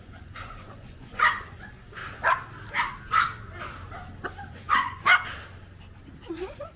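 Indian Spitz puppies yapping, about six sharp high barks in a quick irregular run in the middle, while they jump up for watermelon held out to them.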